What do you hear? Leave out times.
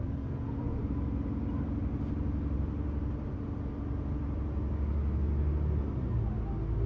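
ADL ALX400 Trident double-decker bus with a Voith automatic gearbox, heard from inside the saloon while driving.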